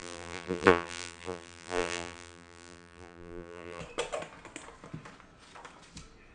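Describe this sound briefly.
Plastic shrink wrap crinkling as it is torn off a sealed cardboard trading-card box, amid scattered clicks and taps of the box being handled.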